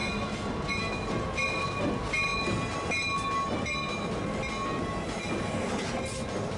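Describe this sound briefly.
Amtrak GP38H-3 No. 523, a rebuilt EMD GP40TC with Roots blowers in place of its turbocharger, passing at the head of a train, its diesel running.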